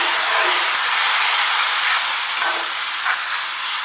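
Mushrooms sizzling and hissing in a hot skillet just deglazed with a splash of brandy, a wooden paddle scraping and stirring through them.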